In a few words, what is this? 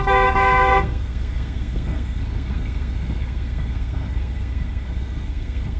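car horn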